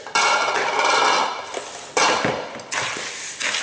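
Coarse salt-and-sugar curing mixture being stirred in a bowl: a gritty scraping in a few long strokes.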